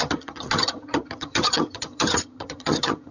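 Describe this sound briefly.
Stud-welder dent puller pulsing against a truck door's dented sheet-metal panel.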